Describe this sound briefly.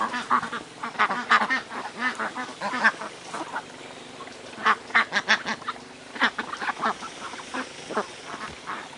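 A flock of white domestic ducks quacking.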